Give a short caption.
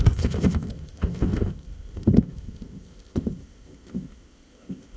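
Water sloshing and slapping against the hull of a plastic pedal fishing kayak on choppy open ocean, with scattered small knocks and clicks.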